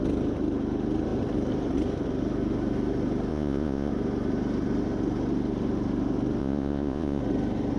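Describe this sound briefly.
Predator 212 single-cylinder engine on a Craftsman GT5000 riding mower running steadily under load as the mower drives along.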